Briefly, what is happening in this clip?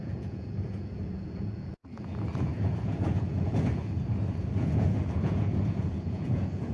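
Electric tram running, heard from inside the car: a steady low hum with rumble and clatter of the wheels on the rails.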